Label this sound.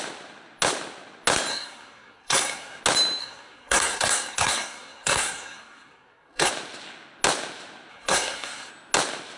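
rifle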